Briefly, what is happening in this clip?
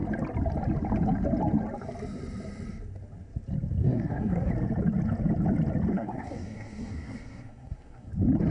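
Scuba diver breathing through a regulator underwater.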